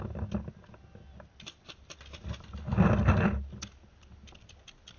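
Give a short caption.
Scattered sharp pops of paintball markers firing across the field, with several louder bursts of low rumble and rustle on the camera microphone as the player moves and crouches.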